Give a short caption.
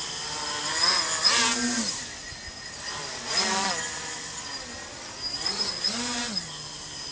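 Tricopter's brushless motors (2216-11, 900 kV) with 8x4.5 carbon-fibre propellers buzzing in flight. The pitch rises and falls with the throttle.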